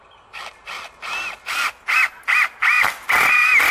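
Cordless drill driving a 2.5-inch self-tapping screw through a pressure-treated board into a steel kennel bar: a run of short trigger pulses, each whining up and down in pitch and getting louder, then one longer run near the end as the screw sinks in.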